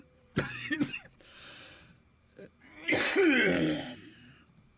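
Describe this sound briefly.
A man coughing into his fist close to the microphone: a short held vocal sound and a click first.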